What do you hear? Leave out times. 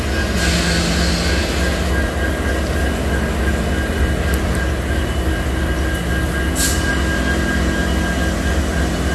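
Union Pacific SD40N diesel freight locomotives running with a steady low rumble and hum as the train creeps slowly along, a tank car rolling past.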